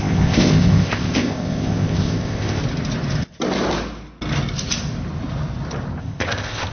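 Motorized shooting-range target carrier running along its overhead track, reeling a paper target back to the booth, with a steady whirring noise that cuts out briefly a few times. A single sharp crack a little past halfway.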